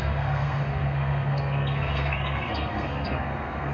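Steady low hum with a few faint bird chirps.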